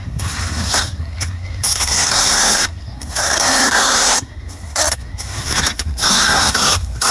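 Hand-held electric fish descaler running in repeated short bursts against a redfish's large scales. Its motor whine dips and rises in pitch, over a scraping hiss.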